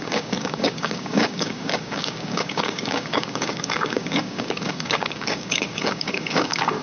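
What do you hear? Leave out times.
Chewing of nama habutae mochi, a soft rice cake, topped with chopped walnuts: a steady run of small crunches as the nut pieces are bitten down.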